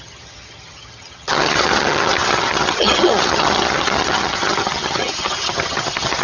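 Rain falling steadily, a dense hiss full of small drop ticks, coming in suddenly about one and a half seconds in after fainter rain noise; a brief louder sound about three seconds in.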